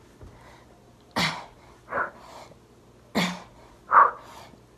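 A woman breathing hard through push-ups: two sharp, forceful exhales about two seconds apart, each followed by a shorter, softer breath with a bit of voice in it.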